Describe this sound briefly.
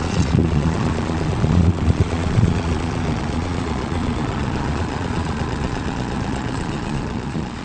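Ford 3000 tractor's three-cylinder engine running steadily while it works with a mounted plough.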